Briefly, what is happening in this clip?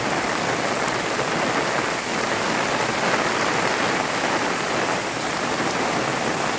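Heavy rain pouring down steadily in a dense, even hiss, with a low rumble swelling under it now and then.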